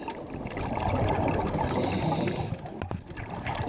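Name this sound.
scuba bubbles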